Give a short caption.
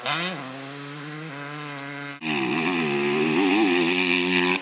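Motocross dirt bike engines revving as riders take the jumps.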